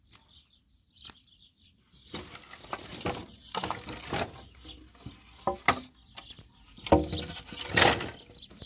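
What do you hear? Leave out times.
Small birds chirping in quick, short notes.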